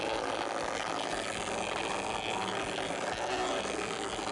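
Small DC vibration motor with an off-centre weight running steadily, buzzing and rattling the ping-pong-ball robot on a wooden tabletop.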